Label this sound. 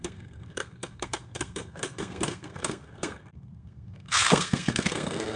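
spinning top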